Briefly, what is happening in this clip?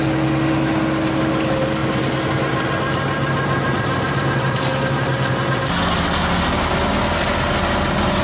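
Ferrari Cromo K40 compact tractor's engine running steadily while a rear-mounted mower cuts tall grass.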